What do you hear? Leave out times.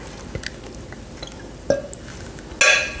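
Thick, wet grits casserole mixture sliding and being scraped out of a glass mixing bowl into a pot, with faint soft squelches and small scrapes.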